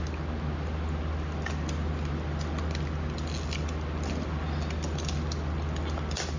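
Scissors snipping at a foil trading-card pack that is hard to open by hand: a sharp snip about one and a half seconds in and a louder one near the end, with faint wrapper rustling in between.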